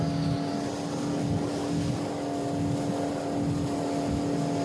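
Motorboat engine running steadily at speed while towing tubes, with a constant droning tone over the rush of its churning wake.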